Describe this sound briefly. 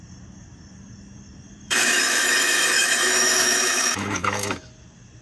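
Wet tile saw cutting through a sheet of herringbone tile.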